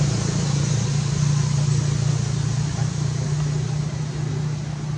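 Steady low hum under an even background hiss, easing slightly near the end.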